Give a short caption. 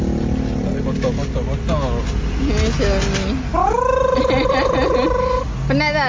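Road traffic: car engines running past.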